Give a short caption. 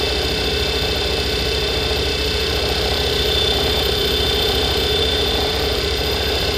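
Small metal lathe running steadily with a constant hum and whine, spinning a nickel silver ferrule while 400-grit abrasive paper on a block is held against it to sand it down for fitting.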